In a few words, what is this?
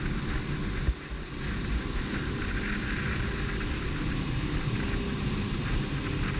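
jet boat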